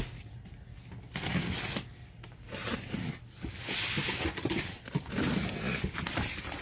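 A large cardboard shipping carton slid and handled on a table, then its packing tape slit with a box cutter, in several short spells of cardboard and tape noise.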